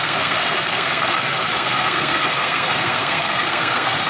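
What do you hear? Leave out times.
Small rocky creek running steadily, its water spilling over a low cascade of stones.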